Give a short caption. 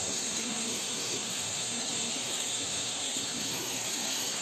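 Steady rushing of a waterfall plunging into a shallow rocky pool, with the stream running from it over stones.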